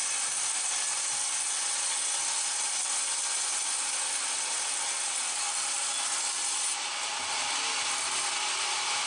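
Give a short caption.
Large vertical band saw ripping a coconut-wood plank fed through by hand.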